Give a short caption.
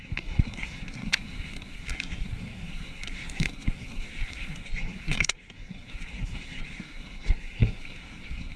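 Mountain bike ridden fast over a bumpy forest dirt trail: wind rumbles on the microphone, the tyres rush over the ground, and the bike rattles with frequent sharp knocks and clicks.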